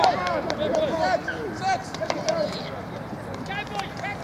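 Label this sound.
shouting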